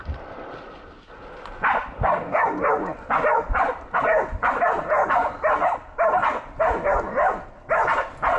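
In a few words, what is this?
dog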